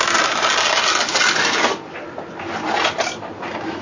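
A wide trowel scraping across a wet cement surface in one continuous rasping stroke that stops about two seconds in, followed by a few light clicks and knocks as things are handled on the workbench.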